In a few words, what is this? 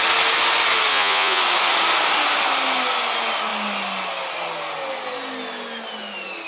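router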